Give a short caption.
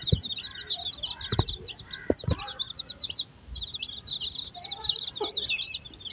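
A brood of Aseel chicks peeping: a continuous stream of rapid, high, short peeps, with a few lower, softer calls from the hen mixed in.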